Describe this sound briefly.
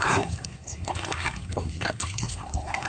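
Wading footsteps through shallow, muddy pond water: irregular splashes and sloshes as feet push through the water and pull out of the mud.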